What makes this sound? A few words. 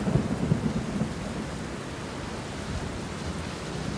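thunderstorm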